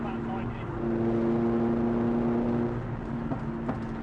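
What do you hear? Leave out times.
Small car engine pulling along the road, heard from inside the cabin.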